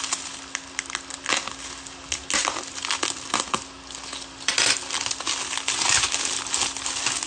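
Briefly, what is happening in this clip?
Bubble wrap crinkling and rustling as hands unwrap it, with many sharp crackles.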